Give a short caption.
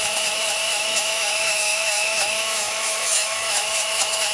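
Cordless rotary nail grinder with a diamond bit running steadily as it grinds down a dog's nails. Its whine wavers and dips in pitch now and then as it works.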